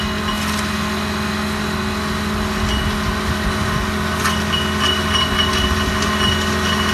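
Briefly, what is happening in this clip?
Caterpillar compact track loader's diesel engine running steadily as the machine tracks forward grading soil with a front blade, growing a little louder as it comes nearer.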